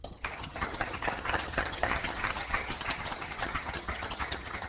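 Audience applauding, a dense patter of many hands clapping that starts just after the sound opens and thins out near the end.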